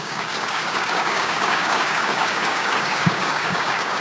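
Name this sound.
audience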